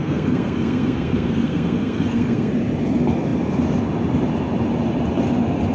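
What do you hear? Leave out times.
Red-and-grey LHB passenger coaches of a departing Indian Railways express rolling past on the rails. Their wheels keep up a steady rumble with clickety-clack knocks over the rail joints and faint high squeals.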